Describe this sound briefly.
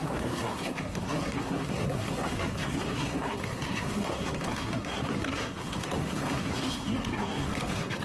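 Herrenknecht tunnel boring machine breaking through the tunnel face: a steady low rumble of the cutter wheel grinding in the rock, with a continuous crackle of crumbling shotcrete and rock debris pouring down the face.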